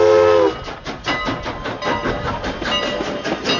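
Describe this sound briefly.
Steam locomotive Canadian National 89 running past with its train: heavy rumble and rapid clicking of wheels over rail joints.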